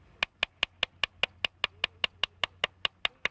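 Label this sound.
stone grinding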